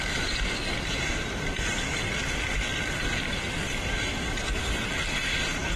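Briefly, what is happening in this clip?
Cross-country skis swishing over crusty snow, with ski poles crunching into it, in a rhythmic stride.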